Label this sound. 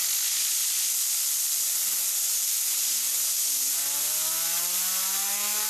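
air blow gun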